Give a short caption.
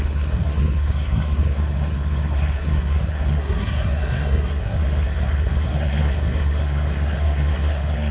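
Steady low rumble of an approaching Norfolk Southern freight train's diesel locomotives.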